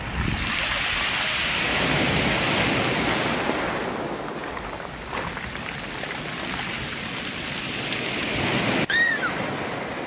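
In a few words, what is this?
ocean waves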